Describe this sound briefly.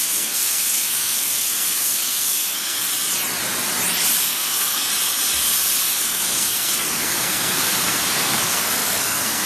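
Gas heating torch flame hissing steadily as it plays on a steel plate held in a vise, heating it to red heat.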